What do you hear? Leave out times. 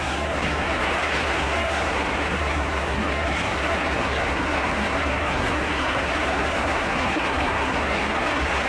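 Steady rush of sea water washing in the strait, with a low rumble underneath; it swells slightly a few times.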